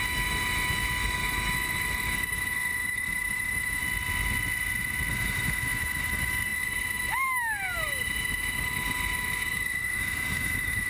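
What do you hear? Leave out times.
Helicopter in flight heard from inside the cabin at the open door: steady engine, rotor and wind noise with a constant high whine on top.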